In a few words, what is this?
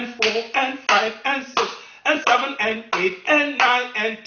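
hand clapping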